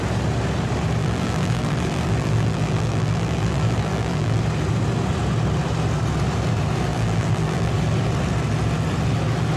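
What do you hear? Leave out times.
Drag race car engines idling at the starting line: a steady, loud, low-pitched running with no revving.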